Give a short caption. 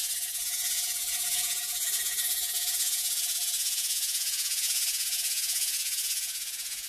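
Abrasive held against a wooden disc spinning on a wood lathe.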